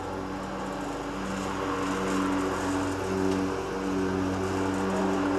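Exmark zero-turn riding mower's engine running steadily while mowing. It grows louder about two seconds in as the mower drives up close.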